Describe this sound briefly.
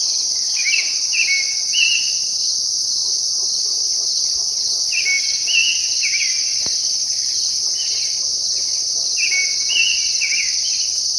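An unidentified songbird singing in the pre-dawn dark.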